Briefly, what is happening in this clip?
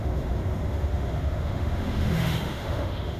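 International semi tractor's MaxxForce 13 diesel engine and road noise droning steadily inside the cab while cruising.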